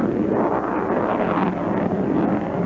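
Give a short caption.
Jet noise from a Sukhoi Su-27's twin AL-31F afterburning turbofans as it flies a display overhead.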